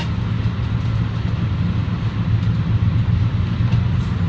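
Commuter train rolling along a station platform, heard from inside the passenger car: a steady low rumble and hum.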